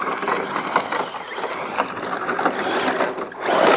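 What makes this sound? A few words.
crunching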